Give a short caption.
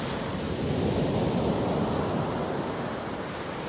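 Mediterranean surf breaking on a pebble beach.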